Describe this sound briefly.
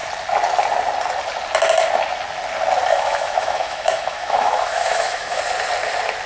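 Electric makeup brush cleaner spinning a brush in soapy water in its glass bowl.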